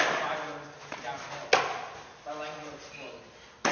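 Sharp smacks of a baseball during a fielding drill, three of them, near the start, about one and a half seconds in and just before the end, with voices in the background.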